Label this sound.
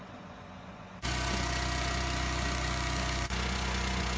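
engine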